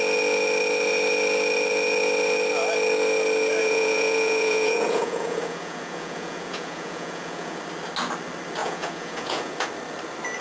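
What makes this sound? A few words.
appliance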